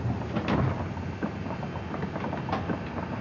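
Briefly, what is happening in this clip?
Sea surging and splashing around a small boat held against rocks, with several heavy thuds of water or hull.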